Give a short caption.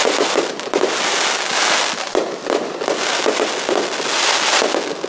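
Aerial fireworks display: shells bursting with many sharp bangs, some coming in quick clusters, at irregular intervals, over a steady hiss of burning stars.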